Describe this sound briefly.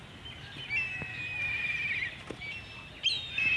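Birds calling outdoors: a few short calls.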